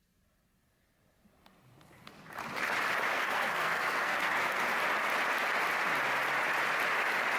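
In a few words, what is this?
applause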